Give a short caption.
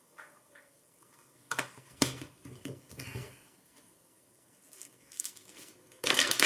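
Uncooked rice poured from a bag into a clear plastic storage bin.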